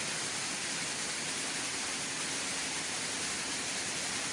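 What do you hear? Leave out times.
Many weaving looms running at once in a large weaving shed, blending into a loud, steady, dense mechanical din.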